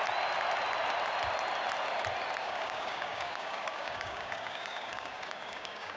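Large stadium crowd applauding, a dense patter of clapping that slowly dies down.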